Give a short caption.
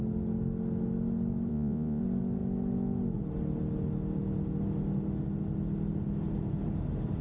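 Jaguar F-Type P300's turbocharged four-cylinder engine pulling hard.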